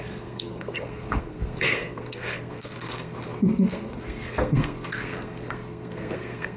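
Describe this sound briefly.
Tortilla chips crunching as they are bitten and chewed, in scattered short crunches over a steady low hum.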